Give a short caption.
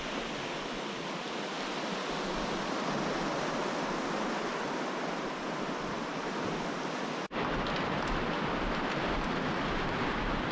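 Ocean surf washing steadily.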